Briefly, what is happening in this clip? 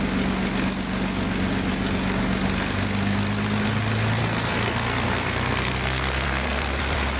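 P-51D Mustang's Packard Merlin V-12 engine running at low power on the ground, a loud steady roar with shifting low tones.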